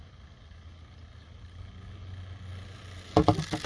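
Child's bicycle rolling up, a low rumble growing louder, then a quick run of loud sharp knocks and clatters near the end as it goes over a small ramp and lands.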